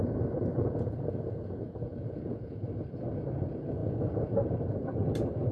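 Thunder rumbling in a long, uneven low roll, with one sharp click near the end.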